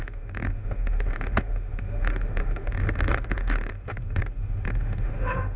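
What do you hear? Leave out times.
Mountain bike ride heard from a camera mounted on the rider: wind buffeting the microphone over a constant low rumble of tyres on a snowy track, with many sharp knocks and rattles from the bike over bumps.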